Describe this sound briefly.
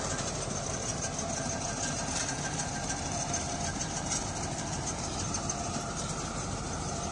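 John Deere 5310 tractor's three-cylinder diesel engine running steadily under load while its mounted harvester cuts thick corn stalks, with rattling and clicking from the header and reel.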